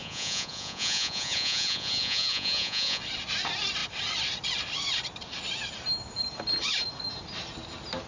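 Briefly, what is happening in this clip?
Carbon fishing pole being handled.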